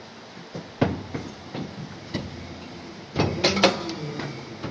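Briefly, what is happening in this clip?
Injection moulding machine opening and closing a lamp-lens mould.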